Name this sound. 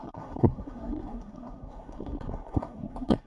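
paintball gun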